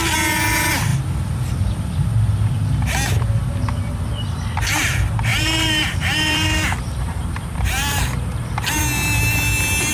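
Electric motors of a Huina radio-controlled toy excavator whining in about eight short bursts as the boom and bucket move. Each whine rises in pitch as the motor spins up and then holds. A steady low rumble runs underneath.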